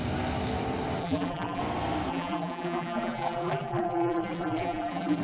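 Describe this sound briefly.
Vintage modified dirt-track race cars racing, their engines running hard without a break. The engine notes sweep up and down in pitch as the cars come past.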